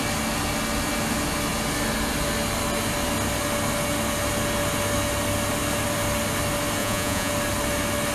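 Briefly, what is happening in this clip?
Ultrasonic tank with immersion transducers running: a steady hiss from the driven water with a low hum and a faint steady whine.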